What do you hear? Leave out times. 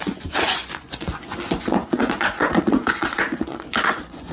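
A cardboard express envelope being torn open by hand along its tear strip: irregular tearing, crinkling and handling clicks.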